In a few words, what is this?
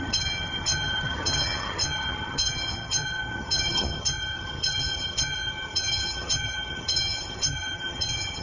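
crossing bell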